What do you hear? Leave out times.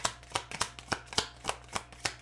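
A deck of oracle cards being shuffled by hand.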